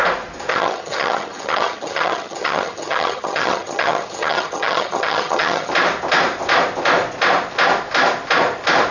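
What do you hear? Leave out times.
The brakes of a 1967 VW Beetle being pumped to bleed the rear brake line: a few scattered strokes.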